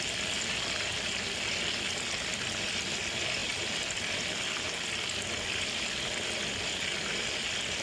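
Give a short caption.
Pieces of fish frying in a pan of hot oil: a steady, even sizzle.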